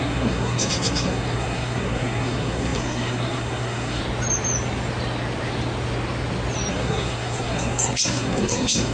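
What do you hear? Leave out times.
Outdoor ambience with small birds chirping in the background.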